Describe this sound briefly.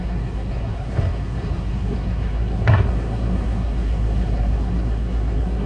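Wooden kitchen cabinet doors knocking and clattering now and then as they are wiped down and one is opened: a handful of sharp knocks.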